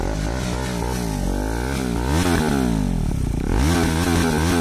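KTM Duke 390's single-cylinder engine running through an aftermarket SC Project muffler on a bend pipe, revved twice with the pitch rising and falling back each time, giving a loud note with plenty of bass.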